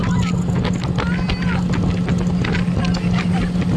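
Speedboat motor running steadily at speed, a continuous low hum under a rumble of water and wind, with voices over it.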